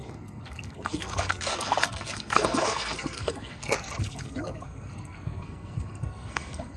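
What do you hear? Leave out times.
Shallow lake water splashing and sloshing in irregular bursts as a common carp is released from a wet retaining sling.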